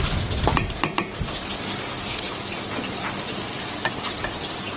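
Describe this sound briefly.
Kitchen work with water splashing and sloshing, and scattered sharp clicks and knocks of utensils.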